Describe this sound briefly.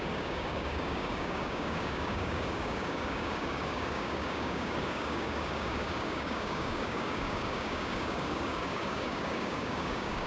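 Steady rush of river water pouring over small falls and rapids.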